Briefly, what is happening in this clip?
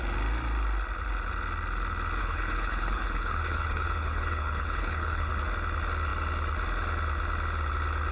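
Dirt bike engine idling steadily, heard close up from the bike the rider is sitting on.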